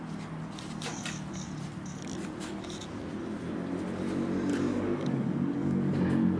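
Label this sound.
voices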